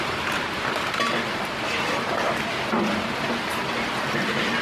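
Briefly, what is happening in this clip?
Boiled eggs being peeled by hand over a metal bowl of water: light splashing and dripping.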